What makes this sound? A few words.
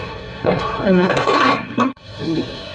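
cooking pot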